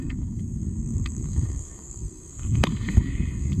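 Low rumble of handling noise on the microphone as the awning's black leg pole is handled at ground level, with a couple of sharp clicks about one and three seconds in. A steady high insect drone runs behind it.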